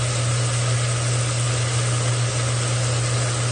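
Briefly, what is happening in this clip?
Chopped red onions sizzling steadily in hot oil in an Instant Pot's inner steel pot on sauté mode, over a constant low hum.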